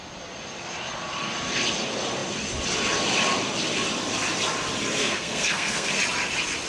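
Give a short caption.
Twin-turboprop ATR airliner landing and rolling out.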